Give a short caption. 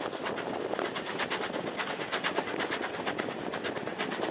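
Steam-hauled train heard from an open carriage window: the engine chuffing and the wheels running on the rails in a steady rhythmic beat.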